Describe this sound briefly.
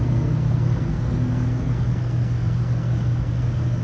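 Steady cabin noise inside a Korean Air jet airliner on approach: a constant low drone from the engines under an even hiss of airflow.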